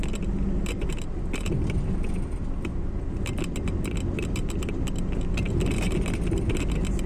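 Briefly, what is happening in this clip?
Car driving on a road, heard from inside the cabin: a steady engine and road rumble, with many quick, irregular clinking rattles over it.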